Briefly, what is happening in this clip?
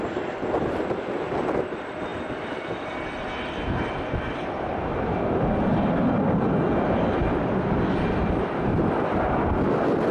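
Jet airliner's engines.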